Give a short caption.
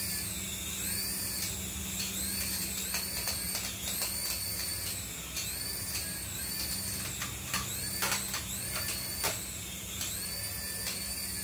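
Small toy RC helicopter's coaxial rotors and tiny electric motors whining in flight.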